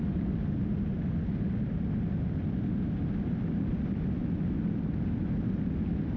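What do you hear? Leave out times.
Steady rush of wind and road noise from a motorcycle cruising at highway speed, picked up by a camera mounted low on the bike's side so that wind on the microphone dominates. It is loud and unbroken, with a deep rumble and no changes in pace.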